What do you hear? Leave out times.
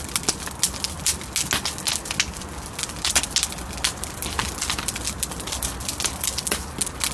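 Bonfire of scrap wood and old shed timber crackling, with many sharp, irregular snaps and pops.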